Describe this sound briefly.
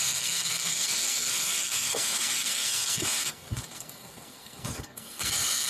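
TIG welder arc buzzing steadily while aluminium is welded with filler rod, repairing a torn diesel fuel tank.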